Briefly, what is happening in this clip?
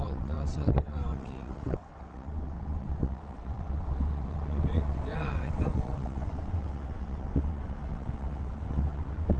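Steady road and tyre noise with engine rumble heard inside a car's cabin at freeway speed, heaviest in the low end.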